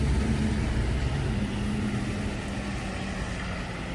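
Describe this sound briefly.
Road traffic on a rain-wet street: several vehicles pass one after another, each engine swelling and fading, with a hiss of tyres on wet asphalt.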